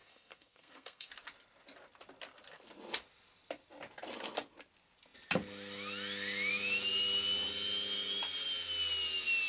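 Washing machine universal (brushed) motor starting up about halfway in: a whine that rises in pitch over a second or so and then holds steady, with a steady hum underneath. It is wired with only one of its two field coils energised. Before it starts, scattered clicks and knocks of the plug and wires being handled.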